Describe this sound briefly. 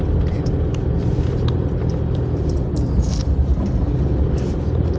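Car interior noise while driving: a steady low rumble of road and engine.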